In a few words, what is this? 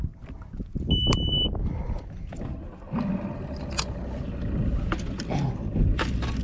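boat engine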